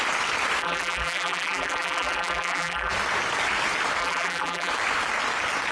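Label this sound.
applause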